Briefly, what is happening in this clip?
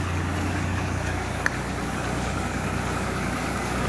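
A tractor engine running steadily as it drives through muddy floodwater, over the rush of the flowing water.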